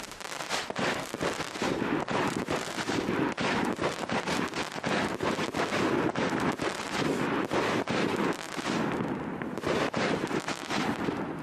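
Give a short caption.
Chain-fused Thor Thrud 16-shot, 30 mm firework cakes firing.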